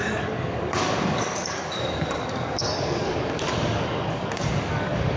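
Badminton rackets striking a shuttlecock during a rally: a few sharp hits spaced a second or two apart, with short high squeaks of court shoes on the hardwood floor, echoing in a large sports hall.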